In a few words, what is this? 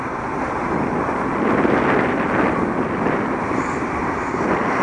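wind noise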